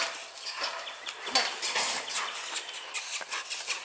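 Steel hog trap rattling and clanking with scattered sharp knocks as its gate is raised and a trapped doe scrambles inside, bolting out near the end.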